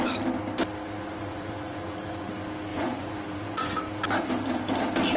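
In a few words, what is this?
frying pan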